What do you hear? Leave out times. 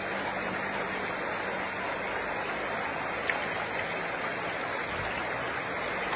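Shallow stream rushing over rocks: a steady, even wash of flowing water.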